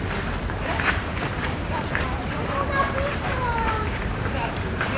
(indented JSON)
{
  "title": "Schonbrunn tourist sheep, Vienna",
  "date": "2011-08-18 14:25:00",
  "description": "sheep in the touristy Schonbrunn park",
  "latitude": "48.18",
  "longitude": "16.31",
  "altitude": "243",
  "timezone": "Europe/Vienna"
}